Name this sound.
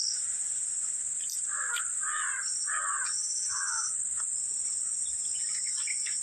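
crow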